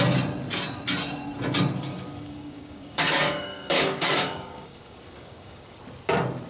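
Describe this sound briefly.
Quarter-inch 304 stainless steel cooking grates clanking as they are set back into a steel charcoal grill: about a dozen sharp metal knocks in three clusters, some ringing briefly.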